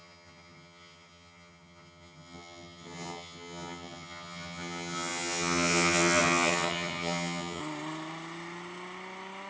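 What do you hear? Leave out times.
Audi A4 V6 with its catalytic converter removed: the engine is revved in a few quick bursts.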